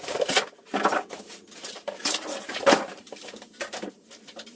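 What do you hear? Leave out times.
A cardboard box and styrofoam packing blocks being handled: irregular scraping, rustling and squeaking of foam against cardboard.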